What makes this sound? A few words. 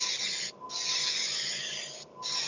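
airbrush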